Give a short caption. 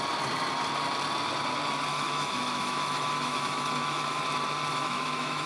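Electric blender running, grinding shallots, garlic and chillies coarsely without added water. The motor whine settles to a steady pitch after spinning up.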